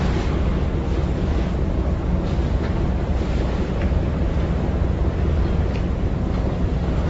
龍門漁港, Huxi Township - In the fishing port
In the fishing port
Zoom H2n MS +XY